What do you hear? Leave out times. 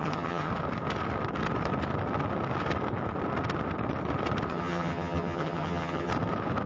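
Wind rushing over a phone microphone held out of a moving car's open window, mixed with steady road and tyre noise, loud and unbroken, with a steady high whine.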